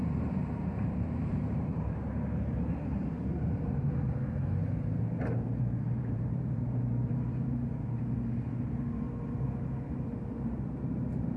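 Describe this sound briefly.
Sumitomo hydraulic excavator's diesel engine running under load as it digs dirt and swings to dump it into a tracked dump carrier.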